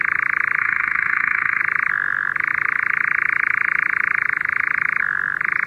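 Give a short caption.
European nightjar churring.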